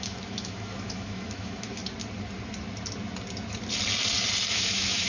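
Whole spices crackling in hot mustard oil in a kadhai, with scattered sharp pops, then a loud sizzle that starts suddenly about three and a half seconds in as chopped green chillies hit the oil and keeps on.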